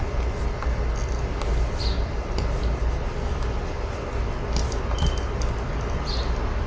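Scattered light clicks and taps from a pen on a drawing tablet, a few spread irregularly with a quick cluster about four and a half seconds in, over a steady low hum.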